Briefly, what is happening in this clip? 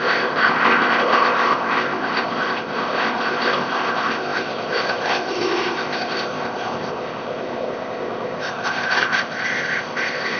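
Bandsaw running and cutting a wooden board along a curved line: a steady motor hum under the continuous rasp of the blade through the wood.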